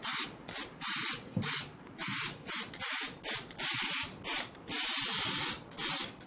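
Aerosol spray-paint can sprayed in about a dozen short bursts of hiss, each a fraction of a second to about a second long, with brief pauses between.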